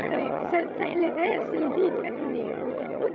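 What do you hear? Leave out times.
A woman speaking into a handheld microphone, with crowd chatter behind her.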